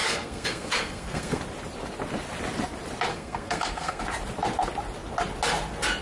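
Irregular light clatters and knocks of plastic feed and water dishes being handled and set against wire-mesh rabbit cages. Some knocks carry a short ring.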